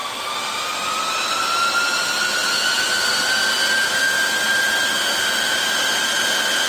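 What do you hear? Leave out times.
Cooling fans of an ASUS ESC4000 G2 rack server spinning up: a rising whine that levels off into a loud, steady high-pitched whir and keeps getting louder.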